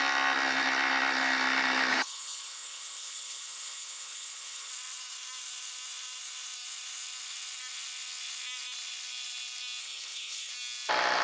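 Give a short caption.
DeWalt DCF887 20V XR impact driver hammering a 6-inch lag screw into a dry log, on its third speed and under heavy load.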